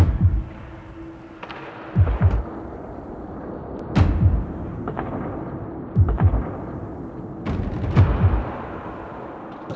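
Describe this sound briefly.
Skateboards on smooth concrete flatground.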